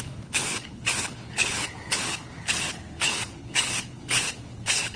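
Rust-Oleum aerosol spray-paint can sprayed in short, regular bursts of hiss, about two a second, laying a light coat of paint on an engine block.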